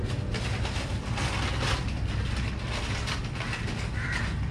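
Plastic biscuit packet and carrier bag crinkling and rustling as they are handled and torn open. A crow caws near the end.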